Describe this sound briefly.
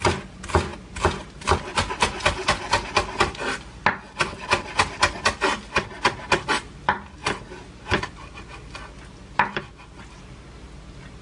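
Kitchen knife chopping green onions finely on a wooden cutting board.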